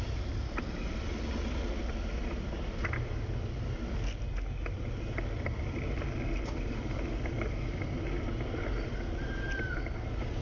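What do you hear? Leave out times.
Steady low rumble of wind buffeting the microphone of a camera on a moving bicycle, mixed with the noise of street traffic: jeepneys, motorcycles and cars. It holds level throughout, with a few faint clicks and short high chirps over it.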